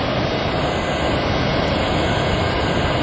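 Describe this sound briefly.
Jet aircraft engine noise.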